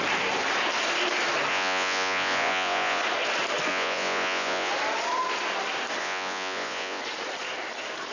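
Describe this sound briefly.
Audience applauding.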